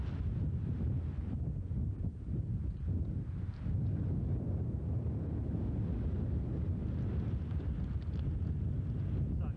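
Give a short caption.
Wind buffeting the camcorder microphone.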